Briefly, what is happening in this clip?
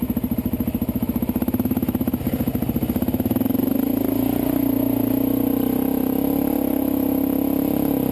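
Dirt bike engine running hard along a trail, its revs rising and falling with the throttle, close up from the rider's helmet.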